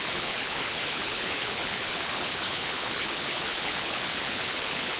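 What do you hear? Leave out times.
Large waterfall's water rushing as a steady, even noise.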